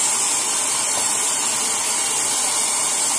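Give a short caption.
Vacuum cleaner running steadily, a hissing rush of air at its hose nozzle as it sucks dust off a desktop computer's case fan.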